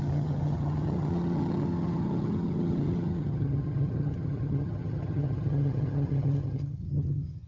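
Airboat's engine and caged air propeller running loud, the engine note sinking a little over the first few seconds and then holding steady. It falls away about seven seconds in.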